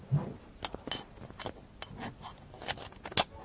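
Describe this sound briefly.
Metal parts of an S-type keg valve clinking and clicking as they are picked apart with pliers. The sharp clicks come at irregular intervals.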